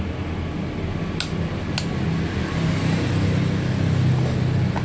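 Two square rocker power switches on a soldering-iron controller box clicked off one after the other, about half a second apart, over a steady low hum.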